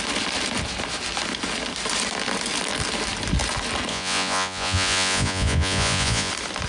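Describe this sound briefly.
Ballast poured from a bag into the neck of a plastic pond bottom drain.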